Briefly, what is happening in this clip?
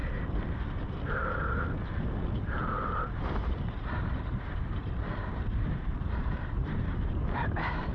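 Wind buffeting a GoPro's microphone on a mountain bike at speed, mixed with the rumble and rattle of the knobby tyres and bike over pavement and dirt trail. A few brief higher-pitched sounds stand out above the steady noise.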